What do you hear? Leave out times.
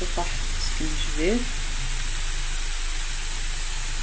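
Chopped greens sizzling steadily in a pot.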